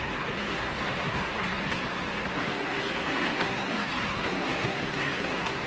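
HO-scale model freight wagons rolling along the track: a steady rolling hiss from many small metal wheels on the rails, with faint scattered clicks.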